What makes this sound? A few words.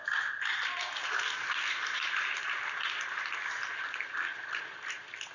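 applause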